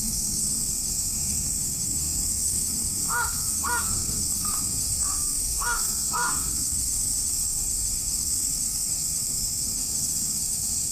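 A crow cawing: a pair of caws a little over two and a half seconds in, two softer calls after, then another pair about five and a half seconds in. Underneath runs a steady high-pitched hiss and a low rumble.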